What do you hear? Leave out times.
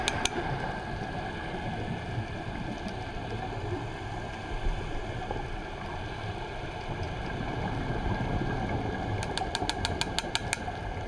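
Steady underwater hiss as heard by a camera in its housing while diving.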